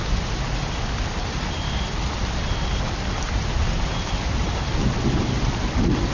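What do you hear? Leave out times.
Steady heavy rain falling.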